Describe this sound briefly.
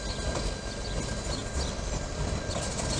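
A FEVE metre-gauge multiple-unit train, a 3600 series and a 3500 series unit coupled together, running past with a steady rumble and a few sharp clicks.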